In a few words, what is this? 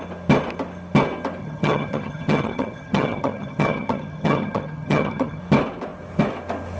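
pile driver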